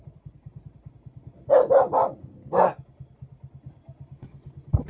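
A dog barking: three quick barks about two seconds in, then one more a moment later, over a low steady hum.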